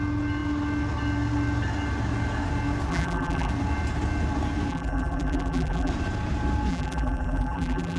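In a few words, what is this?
freight train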